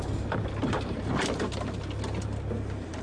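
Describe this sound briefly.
Land Rover engine running steadily at low speed, with branches and ferns scraping and slapping against the vehicle and knocks and rattles from the body over the rough track.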